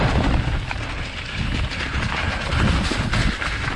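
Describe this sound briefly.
Mountain bike riding a dirt trail: wind buffeting the microphone and tyres rolling over dirt.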